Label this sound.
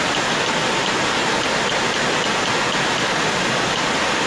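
computer mouse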